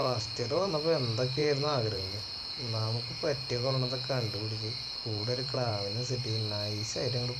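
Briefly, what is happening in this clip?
A man talking, over a steady high-pitched chorus of insects that runs on without a break.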